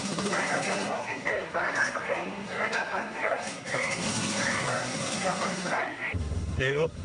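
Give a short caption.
Pneumatic wheel guns rattling in two long bursts as Formula 1 crews take off and refit wheels for a change to rain tyres, with voices around them.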